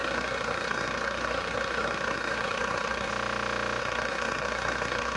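A steady hum with a hiss over it, unchanging throughout.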